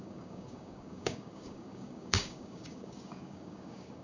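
Two sharp clicks about a second apart, the second louder, over a steady low room hum.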